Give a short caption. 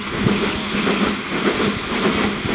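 Birds call again and again in short repeated calls.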